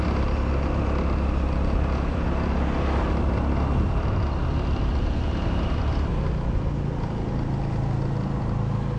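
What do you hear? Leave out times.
Motorbike being ridden on the road: a steady engine hum under a heavy, even rumble of wind on the microphone.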